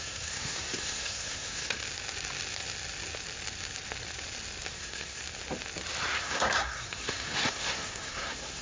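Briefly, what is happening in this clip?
Pork sizzling on a charcoal shichirin grill.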